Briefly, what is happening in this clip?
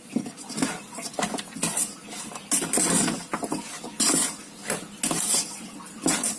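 A plastic rice paddle stirring rice and diced vegetables in a rice cooker's inner pot, with many short sharp taps and scrapes against the pot.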